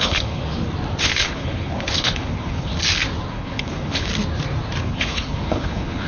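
Kitchen knife scoring plantain skins and the peel being pulled away: a series of short, crisp cutting and tearing scrapes about once a second, louder in the first half and fainter later.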